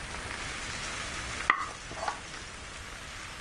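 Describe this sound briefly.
Wooden spoon scraping fried onions out of a frying pan and spreading them over fish pieces in a skillet, with a few light knocks of the spoon against the pan.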